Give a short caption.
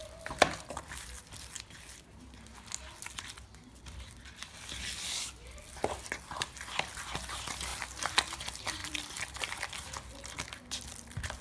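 Spatula stirring thick chocolate brownie batter in a mixing bowl: a dense run of small scrapes and clicks.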